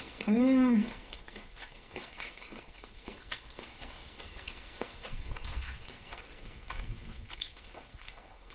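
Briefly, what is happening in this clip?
A person crunching and chewing air-fried, hot Cheeto-crusted shrimp in irregular bites.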